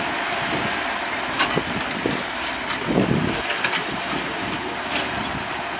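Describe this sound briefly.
Heavy diesel dump truck running while its bed tips a load of soil.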